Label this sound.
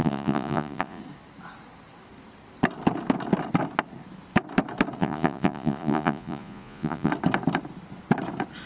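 knife chopping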